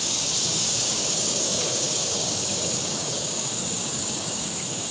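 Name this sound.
cicadas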